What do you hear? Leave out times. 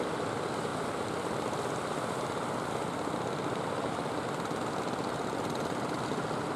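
Steady drone of many fishing-boat engines running together as the fleet comes in, mixed with surf washing on the shore.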